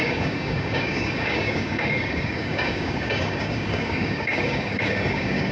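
Indian Railways passenger coaches rolling past close by: a steady rumble of running wheels with sharp clacks at uneven intervals, about one or two a second, as the wheels cross rail joints.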